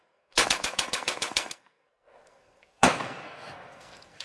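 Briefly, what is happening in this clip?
A 1944 M3 'grease gun' submachine gun firing .45 ACP on full auto in three bursts of rapid, evenly spaced shots at its slow rate of fire.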